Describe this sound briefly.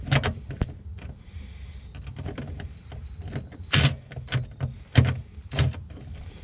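DeWalt cordless impact driver running bolts into a steel floor cover plate in short bursts.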